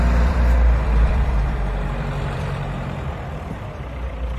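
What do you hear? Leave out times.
Submersible lifeboat launch tractor's engine running steadily as it tows the lifeboat and its trailer up the slipway.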